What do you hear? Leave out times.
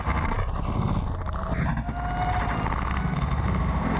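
Water rushing and splashing along a stand-up paddleboard as it rides a breaking wave, with wind buffeting the board-mounted camera's microphone.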